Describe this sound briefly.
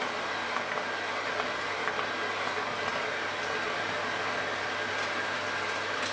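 Electric hand mixer running, its beaters churning a thick batter in a stainless-steel bowl with a steady motor whine.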